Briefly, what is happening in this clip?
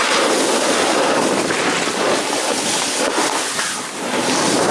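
Skis sliding and scraping over hard-packed, very cold snow on a fast descent, a dense steady hiss with wind on the microphone.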